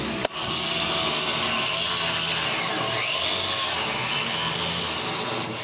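A power grinder running steadily, grinding through stripped bolts that cannot be unscrewed.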